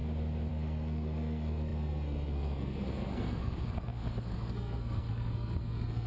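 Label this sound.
light aircraft engine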